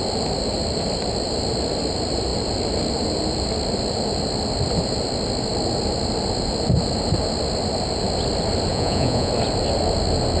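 Steady insect buzzing and high trilling around the beehives, with two sharp knocks about seven seconds in and another pair near the end as hive equipment is handled.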